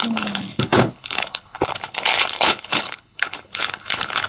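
Plastic blind-bag packet being torn open and crinkled by hand: irregular sharp crackles, loudest about a second in and again a little after two and a half seconds.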